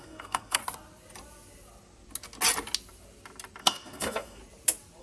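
Hard plastic clicks and clatter from a Keurig single-serve coffee brewer as a K-cup pod is set into its holder and the lid is pushed shut, with the sharpest snap about four seconds in.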